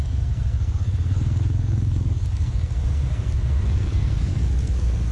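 A motorcycle passes in the street, loudest about one and a half seconds in, over a steady low rumble.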